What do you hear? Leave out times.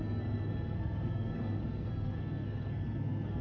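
Helicopter turbine and rotors running steadily, heard from inside the cabin: a constant low drone with several steady high whining tones over it.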